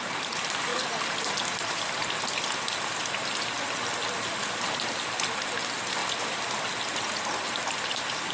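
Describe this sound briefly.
Heavy rain: a steady faint hiss of downpour with scattered sharp ticks of drops striking a surface.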